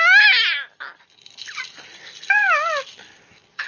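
A toddler's high-pitched squeals: a loud one of about a second with a wavering pitch, then a shorter wavering squeal about two and a half seconds in.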